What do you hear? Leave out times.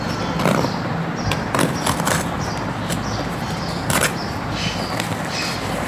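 Paper mailer envelope rustling and crinkling as it is handled and opened by hand, with a few sharp clicks or taps scattered through.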